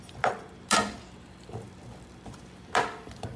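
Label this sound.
spatula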